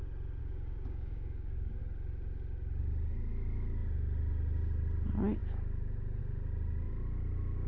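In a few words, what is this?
motorcycle engine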